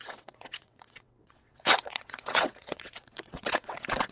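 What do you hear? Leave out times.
Trading card pack wrapper being torn open and crinkled by hand.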